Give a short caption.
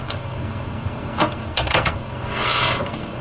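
Clicking of a computer mouse and keyboard while a numeric setting in 3D software is stepped up.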